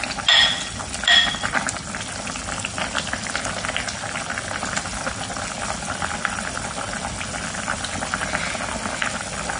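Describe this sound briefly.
Pot of chicken soup boiling steadily with a continuous bubbling.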